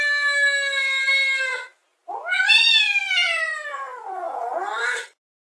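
Cat meowing in two long, drawn-out calls. The first is held fairly steady and ends about one and a half seconds in. The second rises, then falls in pitch and wavers near its end.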